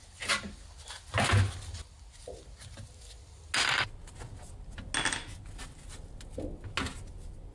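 Wooden sand-casting flask knocked about and set down on a metal tray: about seven wooden knocks and clunks against the tin. The sharpest comes a little before the halfway point, as the flask is laid flat.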